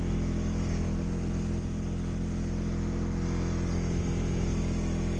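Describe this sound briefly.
CFMoto ATV engine running steadily while the quad is ridden along a dirt trail, its pitch rising and dipping slightly a few times with the throttle.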